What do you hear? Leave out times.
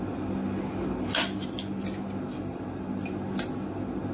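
A used plastic card being cut by hand: scattered sharp snips and clicks.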